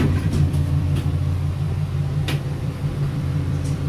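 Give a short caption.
A car running.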